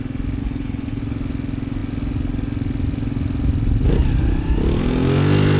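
Small single-cylinder engine of a mini ATV running at a steady speed, then revved up and down from about three and a half seconds in as the quad pulls away.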